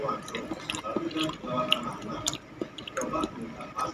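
Close-up chewing of soft, ripe fruit chunks: wet mouth sounds, with a few short sharp clicks from a metal fork against the plastic fruit tubs.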